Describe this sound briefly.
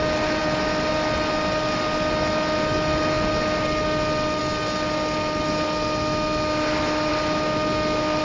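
RC plane's motor and propeller heard from the onboard camera, holding a steady hum at one unchanging pitch over a constant rush of air noise in flight.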